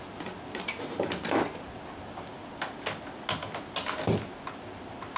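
A battery charger and battery pack being handled and set down on a tabletop: a scatter of light plastic clicks and knocks, the sharpest about a second in and a few more around three and a half seconds in.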